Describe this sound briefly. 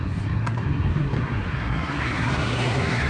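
Two road vehicles passing by one after the other.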